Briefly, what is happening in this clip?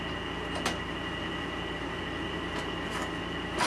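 Cassette deck's tape door clicking open.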